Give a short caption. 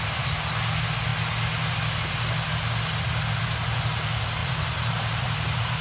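A John Deere combine harvester heard from across the field, its engine and threshing machinery running as a steady low drone with no changes.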